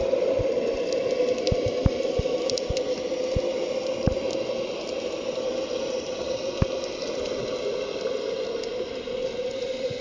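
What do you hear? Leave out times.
Underwater noise picked up by a diver's camera: a steady rushing of water with scattered faint clicks, slowly fading.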